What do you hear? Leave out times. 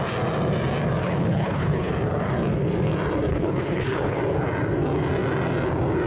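F-35A Lightning II jet and propeller-driven warbird fighters flying over in formation.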